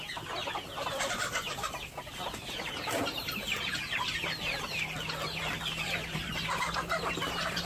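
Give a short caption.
A free-range flock of chickens clucking and chattering all around.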